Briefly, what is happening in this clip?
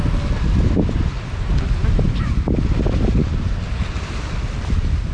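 Wind buffeting an action camera's microphone in a steady low rumble, with scattered short knocks.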